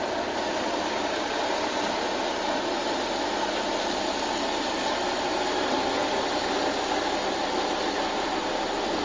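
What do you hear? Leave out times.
Volvo FH16 500 log truck's 16-litre straight-six diesel running steadily on a descent, heard from the trailer together with a steady rush of tyre and gravel noise.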